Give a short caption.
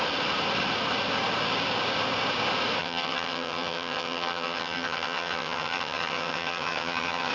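Steady hiss of two high-pressure water jets spraying sideways from a dual-nozzle perforating tool, with a pump engine running steadily underneath.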